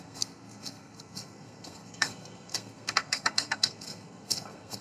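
Light metallic clicks from an Eicher tractor starter motor's Bendix drive assembly being twisted and worked by hand, with a quick run of about eight clicks a little past the middle.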